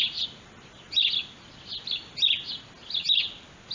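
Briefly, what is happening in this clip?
Small birds chirping with short, high calls.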